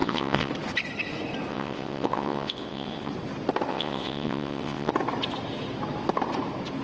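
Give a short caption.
Tennis rally on a hard court.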